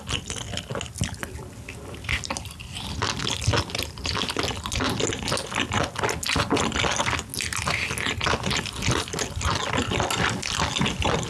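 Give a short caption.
Close-miked chewing of grilled spoon worm bitten off a skewer: rapid, irregular chews and bites.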